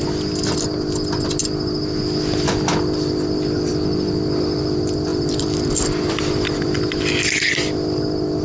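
Crickets trilling steadily over a constant machine hum, with a few small clicks and knocks.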